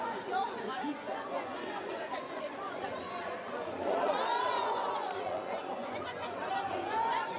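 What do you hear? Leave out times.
Overlapping chatter and calls from players on a football pitch and spectators in a small stand, with no single clear speaker.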